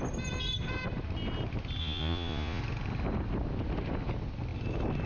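Steady low rumble of a motorcycle riding through city traffic, with short vehicle-horn honks about half a second in and again around one and a half to two and a half seconds in.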